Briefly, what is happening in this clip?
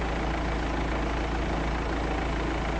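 A vehicle engine idling steadily with a low hum.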